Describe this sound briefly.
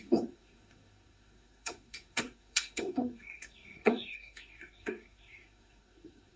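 Wooden spatula knocking and scraping against a non-stick frying pan while stirring shredded cabbage.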